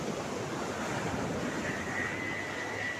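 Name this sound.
sea waves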